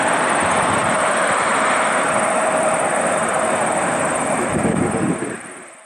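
Boeing 777-300ER's twin GE90 engines at takeoff thrust as the airliner climbs away: steady jet noise with a faint steady tone in it. About four and a half seconds in there is a brief louder low thump, then the sound fades quickly to silence.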